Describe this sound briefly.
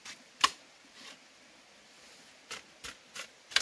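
Irregular sharp clicks and light knocks, some louder than others.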